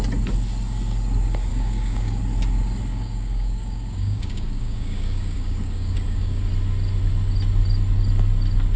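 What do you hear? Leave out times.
A pickup truck's engine and road rumble while driving, a steady low drone.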